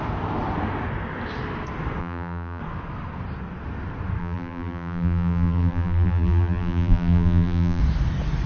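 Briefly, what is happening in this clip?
Road traffic on a town high street: cars running and passing, a steady street noise.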